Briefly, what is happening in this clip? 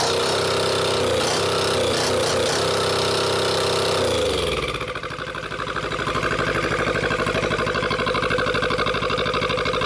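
Kubota Z482 two-cylinder diesel engine running.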